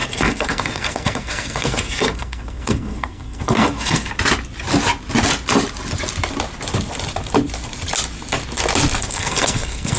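Plastic shrink wrap crinkling and tearing as sealed trading-card boxes are unwrapped and handled, with irregular sharp taps and rustles throughout.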